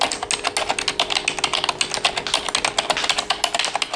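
Fast typing on a computer keyboard: a quick, uneven run of key clicks that goes on without pause.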